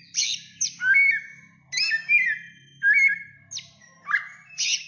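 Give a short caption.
Bare-throated whistler (samyong) singing a rapid, varied run of loud whistled notes, many of them sliding sharply down in pitch.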